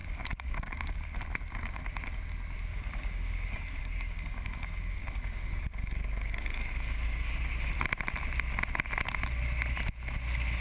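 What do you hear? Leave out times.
Motorcycle riding at speed on a winding road: heavy wind rumble on the camera microphone, with the bike's engine running underneath.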